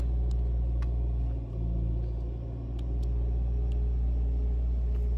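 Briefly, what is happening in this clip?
Steady low rumble and hum of a running machine or engine, with faint scattered clicks.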